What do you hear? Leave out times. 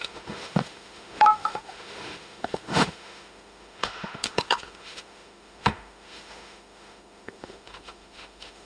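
Hatchet splitting thin kindling sticks on a wooden chopping block: about a dozen sharp chops at uneven intervals.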